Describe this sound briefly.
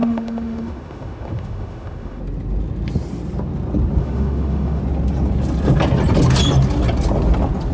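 Four-wheel-drive vehicle driving slowly along a rough dirt trail, heard from inside.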